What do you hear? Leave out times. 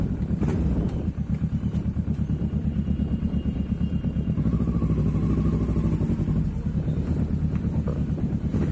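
Kawasaki Ninja 650R's parallel-twin engine running steadily at low revs as the bike creeps along at walking pace, with a few short knocks.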